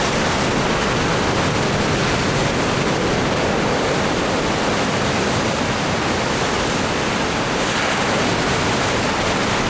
公舘村, Lüdao Township - On the coast
On the coast, Wave
Zoom H6 XY +Rode NT4
Lüdao Township, Taitung County, Taiwan, 30 October 2014